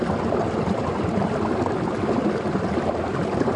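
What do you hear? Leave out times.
Water pouring from an arched stone outlet and splashing into a foaming pool below, a steady rush of falling and churning water.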